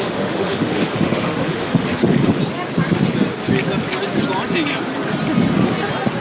Castro, San Francisco, CA, USA - Sunday afternoon @ Castro and 16th.
At the corner of Castro and 16th is a colorful hangout. Outside seating for Twin Peaks bar, and nudists congregate to socialize in the flamboyant Castro neighborhood.